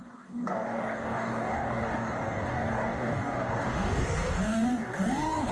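Five-inch FPV quadcopter's four brushless motors (iFlight XING-E 2207 2450Kv) spinning up on the ground after a click, then holding a steady idle whine. About three and a half seconds in, the throttle comes up for takeoff and the whine swoops up and down in pitch with each stick movement.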